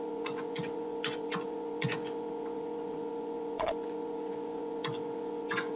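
Computer keyboard keystrokes typing a short word, then a sharp double click of a computer mouse about three and a half seconds in and a few lighter clicks after it, over a steady faint hum.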